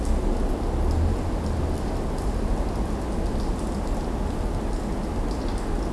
Moscow, B. Kozikhinskiy side-street - Big freeze is out!
Thaw after Big freeze.
Marantz PMD-661 int. mic.
15 February 2012